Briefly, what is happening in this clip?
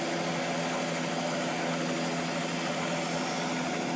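Bell 206 JetRanger helicopter running on the ground with its rotor turning, its Allison 250 turboshaft giving a steady high whine over a continuous engine and rotor drone. The sound holds steady.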